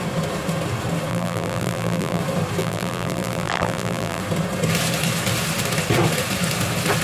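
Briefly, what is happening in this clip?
Cod steaks frying in oil in a covered pan, a steady sizzle.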